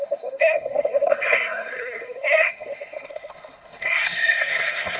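An animal call with a rapidly quavering pitch, then a higher call starting about three and a half seconds in.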